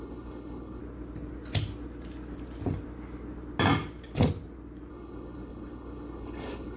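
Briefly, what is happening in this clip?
Set fruit pudding being scraped off a plate into a ceramic bowl with a silicone spatula: a scattering of sharp knocks and clinks as the spatula and plate strike the bowl's rim, with soft scraping between them.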